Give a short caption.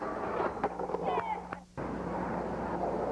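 On-camera sound of old VHS skate footage: indistinct voices of people at the spot and sharp clacks of skateboards, over a steady electrical hum from the tape.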